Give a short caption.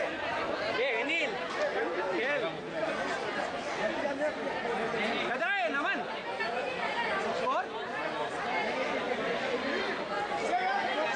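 Several people talking over one another in indistinct chatter.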